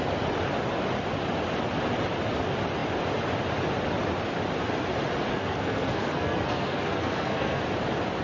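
Fast mountain river rushing over boulders in whitewater rapids: a loud, steady rush of water. The river is running high with snowmelt.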